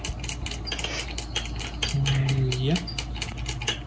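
A brief low hummed vocal sound from a person, rising in pitch at its end, over faint scattered clicks and ticks.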